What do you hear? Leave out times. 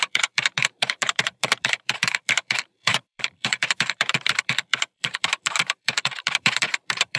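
Fine-tip pen tapping and scratching on sketchbook paper as it draws tiny circles.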